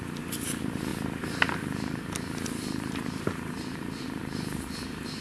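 Thai kitten purring steadily, close up, with a few light clicks about a half, one and a half and three and a half seconds in.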